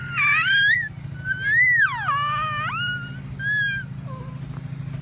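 Baby squealing: three high-pitched squeals, the middle and longest one rising and then sliding down, over a steady low hum.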